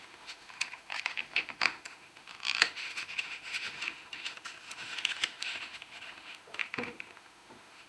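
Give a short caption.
Small printed foil wrapper of a toy packet crinkling and tearing as fingers open it.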